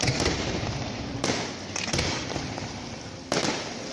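Aerial firework shells bursting in a display: about seven sharp bangs at irregular intervals, some in quick pairs, each trailing off in a rumbling echo.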